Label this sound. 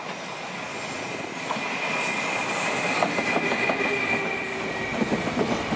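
freight train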